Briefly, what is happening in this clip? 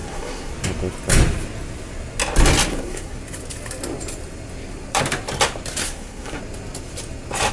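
Irregular clatter and knocks of a plastic cafeteria tray being slid along a metal tray rail and loaded with a spoon, a juice carton and ceramic side-dish bowls.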